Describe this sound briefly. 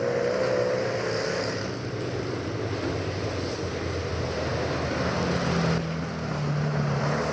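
VW Beetle racing cars' air-cooled flat-four engines running hard on a dirt autocross track, their pitch rising and falling as they rev up and ease off.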